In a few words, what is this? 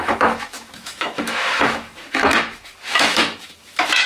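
orbital sander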